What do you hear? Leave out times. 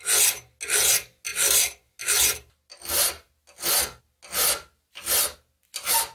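A few faint rustles.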